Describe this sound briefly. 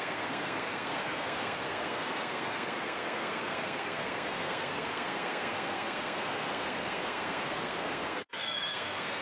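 Steady rushing of river water, an even loud hiss with no change.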